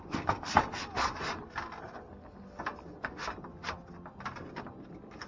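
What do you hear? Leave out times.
White aluminum vented soffit panel being worked into place by hand.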